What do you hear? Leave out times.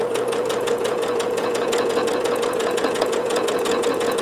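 Domestic sewing machine running steadily during free-motion quilting, stitching back over the same circle of dense stitches: a steady hum with a fast, even ticking of the needle strokes.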